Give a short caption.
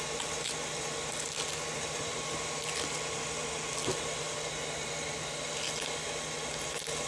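Shoe sole being pried and peeled away from a suede boot upper with a metal rod and by hand, with a few sharp cracks as the glue lets go, over a steady hum.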